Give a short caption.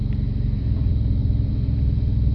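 An engine running steadily.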